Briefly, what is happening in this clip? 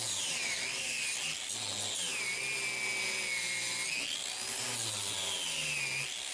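Electric angle grinder cutting through seized steel T-nuts. The motor's whine sags and recovers over and over as the disc bites into the metal and eases off.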